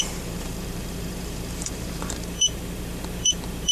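Handheld iCarsoft i810 OBD-II scanner beeping as its keys are pressed: four short beeps, one right at the start and three close together near the end, with a faint click near the middle. Under them runs the faint steady hum of the car's engine idling.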